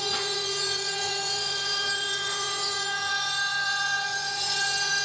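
CNC wood router's spindle running with a steady whine as its bit mills a shallow recess into a wooden panel.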